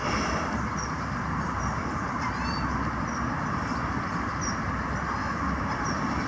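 Outdoor ambience: a steady low rumble with short, high bird chirps every second or so.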